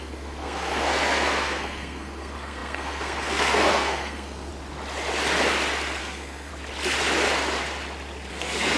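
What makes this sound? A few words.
waves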